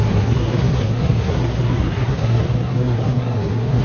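Go-kart engine running steadily at racing speed, heard through an onboard action camera's microphone with a rush of wind noise over it.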